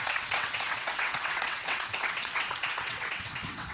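Church congregation applauding: many hands clapping in a dense, even patter that thins a little toward the end.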